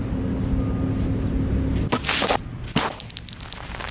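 A plastic Diet Coke-and-Mentos bottle rocket coming down: a sharp knock about two seconds in with a brief hissing rush, then a second knock about a second later and a quick rattle of small bounces on the concrete.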